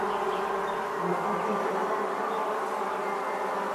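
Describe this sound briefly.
Honeybee swarm buzzing.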